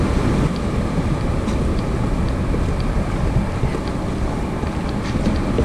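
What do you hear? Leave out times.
Steady wind buffeting the camera's microphone, a low rumbling rush with no let-up.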